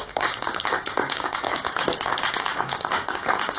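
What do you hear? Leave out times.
Audience applauding.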